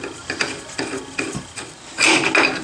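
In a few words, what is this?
rag wiping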